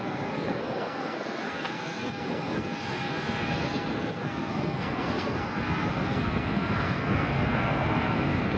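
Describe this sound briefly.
Boeing 737-800's CFM56 turbofan engines on final approach.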